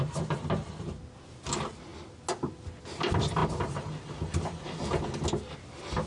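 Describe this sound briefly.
Hand rivet-nut tool setting M6 rivet nuts in the trunk floor pan: a string of sharp clicks and clunks.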